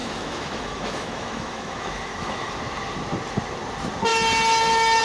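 Passenger train running at speed, steady rail noise with a few short knocks from the wheels. About four seconds in, the WAP-7 electric locomotive's horn sounds one loud, steady note for about a second and a half.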